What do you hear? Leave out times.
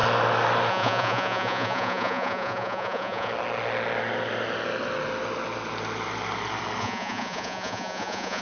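Apollo Monsoon microlight trike's engine and propeller flying past low.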